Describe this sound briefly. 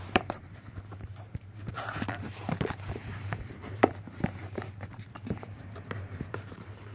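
Hands handling a cardboard retail box.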